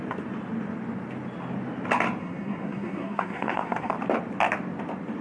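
Handling clatter of makeup items: a sharp click a little over one and a half seconds in, then a quick run of light clicks and taps between about three and four and a half seconds in, as a brush is put down and a mascara box is picked up. Under it there is a low steady room hum.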